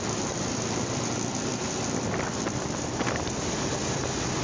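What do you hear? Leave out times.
Bajaj Pulsar 220's single-cylinder engine running steadily at road speed, with wind rushing over the microphone.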